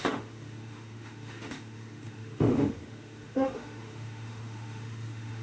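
Kitchen handling sounds: a few short knocks and clinks of spice containers and cookware being handled, the loudest just under two and a half seconds in, over a steady low hum.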